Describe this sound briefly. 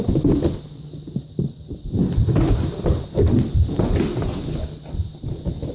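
Hands handling and pulling open a cardboard box: irregular rustling, scraping and knocks on the cardboard.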